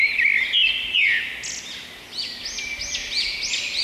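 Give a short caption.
Small birds chirping in repeated bursts of quick high notes, over a faint steady low hum.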